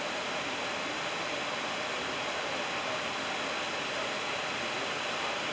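Steady rushing of a wide river waterfall cascading over rock ledges.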